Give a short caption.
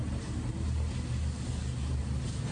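A loud, steady, low mechanical hum with a hiss over it.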